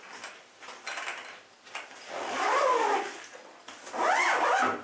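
Soft nylon rifle case being handled: two rasping pulls, each rising and then falling in pitch, about two and four seconds in, over lighter rustling of the fabric.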